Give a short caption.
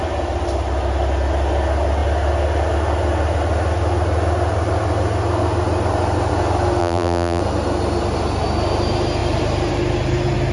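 MBTA commuter rail train passing close: steady running noise of the coaches on the rails.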